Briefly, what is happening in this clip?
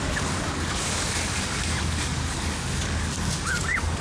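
Canada goose goslings peeping.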